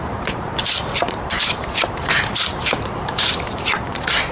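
Playing cards dealt by hand onto a wooden tabletop: irregular sharp snaps and short brushing slides as the cards are drawn, flipped and laid down, the loudest snap about four seconds in.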